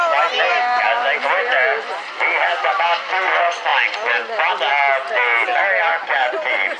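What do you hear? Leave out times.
Continuous speech: a man's voice commentating on a race, talking without a break.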